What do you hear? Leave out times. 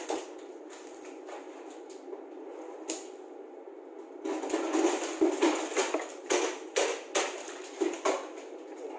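Crab and shrimp shells being cracked and peeled by hand.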